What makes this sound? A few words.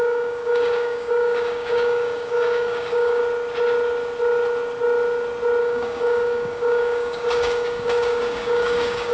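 level crossing bell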